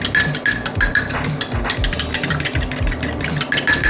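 Metal fork beating raw eggs in a ceramic bowl: quick, rhythmic clinks of the tines against the bowl, about three a second.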